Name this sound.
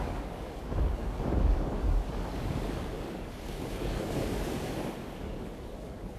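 ocean waves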